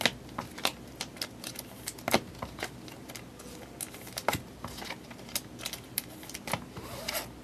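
Trading cards being put into hard plastic protective cases: faint, scattered clicks and taps of plastic with light rustling of card sleeves.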